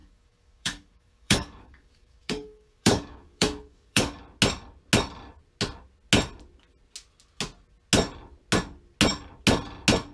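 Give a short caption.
Hammer blows on a metal bar clamped in a bench vise, shaping it for a brick jointer.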